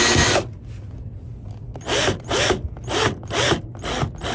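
Cordless drill driving a screw into a stainless steel tube joint. The motor runs steadily for under a second at the start, then after a pause comes in about six short pulses, each spinning up and back down.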